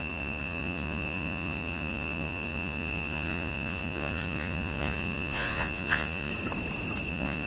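Night insects, such as crickets, trilling steadily at several pitches over a faint outdoor hiss, with a few faint clicks about five and a half seconds in. The sound cuts off to silence near the end.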